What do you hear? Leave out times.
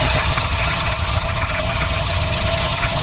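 Honda ADV 150 scooter's single-cylinder engine and CVT drive, fitted with an RS8 set and 15 g rollers, pulling the scooter up to speed.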